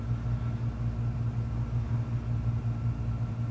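Steady low hum of running computer equipment and a spinning hard drive, with a faint high whine above it.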